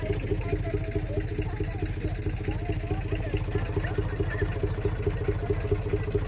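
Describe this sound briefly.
Compact farm tractor's diesel engine running steadily at low speed, with a quick, even firing pulse.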